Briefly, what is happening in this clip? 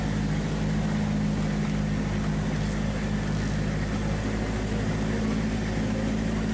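Vehicle engine running steadily at low speed, heard from inside the cab as it crawls along a rough dirt track: a low, even drone that neither rises nor falls.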